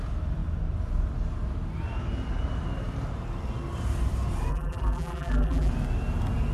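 Deep, steady rumble played over an arena PA, with faint rising and falling high tones drifting over it.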